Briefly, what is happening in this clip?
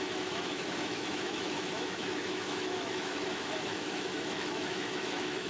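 A B-17's Wright R-1820 nine-cylinder radial engines running steadily after start-up, a loud, unchanging drone.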